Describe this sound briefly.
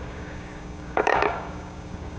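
Plastic pop-tube toy being stretched and bent.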